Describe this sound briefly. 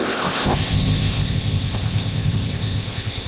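Steady hiss of outdoor field ambience beside a swollen river.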